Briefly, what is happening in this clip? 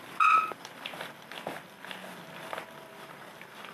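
Urad dal paste being beaten by hand in a stainless steel bowl to whip air into it: soft, wet squishing with irregular knocks of the hand against the bowl.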